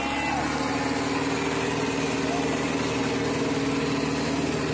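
Diesel engines of a Swaraj 963 FE and a Sonalika 750 tractor running steadily under load as the two tractors, chained back to back, pull against each other in a tug of war.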